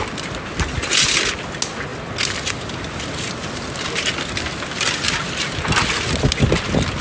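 Wood fire crackling under the pan with a few sharp pops, then aluminium foil crinkling and rustling near the end as it is laid over the paella pan.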